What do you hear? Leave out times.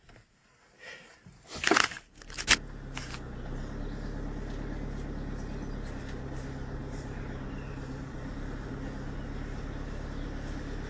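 Motorhome engine running, heard from inside the cab through a dashcam.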